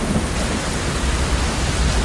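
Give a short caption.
Thunderstorm: steady rain with low rolling rumbles of thunder.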